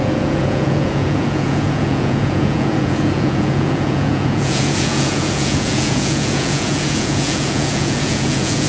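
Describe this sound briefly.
CNC lathe machining a steel shaft: a steady machine hum throughout.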